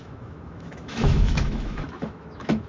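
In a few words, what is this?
gear handling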